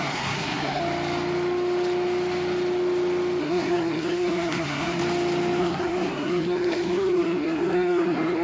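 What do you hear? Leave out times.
Billy Goat DL1801VE debris loader running at full speed, its 18 hp engine and suction fan giving a steady whine over a rush of air as leaves are drawn up the hose.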